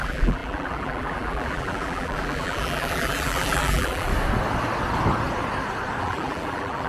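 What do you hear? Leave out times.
Road traffic on a multi-lane road, vehicles passing one after another.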